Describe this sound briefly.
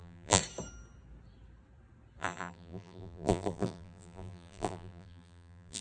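Small metal parts and hand tools being handled, making irregular sharp clicks and clinks, some with a brief metallic ring.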